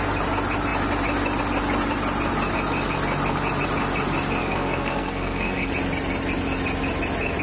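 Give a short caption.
Wheat thresher running at work, driven by its tractor.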